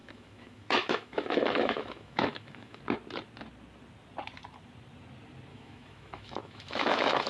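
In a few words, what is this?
candy wrappers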